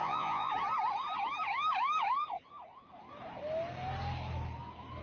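Police sirens of a passing motorcade. One runs in a fast warbling yelp that slows and cuts off suddenly about halfway through. About a second later a siren starts a slow rising wail, over the engine of a police motorcycle riding past.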